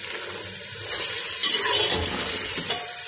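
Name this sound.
frying food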